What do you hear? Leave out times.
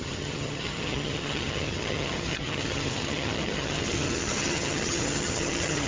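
R142A subway train running in on an elevated track: the rumble of its wheels on the rails grows steadily louder as it draws near.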